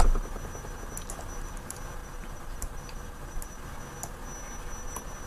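Scattered single clicks of a computer keyboard and mouse, spaced about half a second to a second apart, over a steady low background hum.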